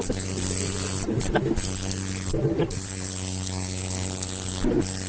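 Electric tattoo machine buzzing as it runs, in stretches of a second or two with several brief stops.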